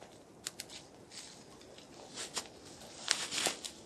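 Small twig fire catching, with scattered sharp crackles and snaps as the kindling starts to burn, and a louder cluster of crackles about three seconds in.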